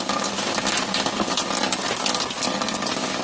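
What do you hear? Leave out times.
Hands rubbing and squeezing rice grains in water in an aluminium basin while washing the rice: a dense, grainy patter of small clicks and wet rustling.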